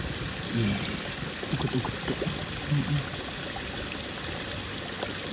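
Water running or trickling in a steady, even wash, with a few short, soft low sounds about a half to three seconds in.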